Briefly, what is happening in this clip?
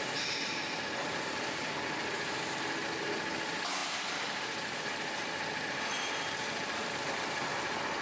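Single-head multi-needle industrial embroidery machine running, its needle bar stitching a design at speed with a steady mechanical chatter and hum, broken by a few brief clicks.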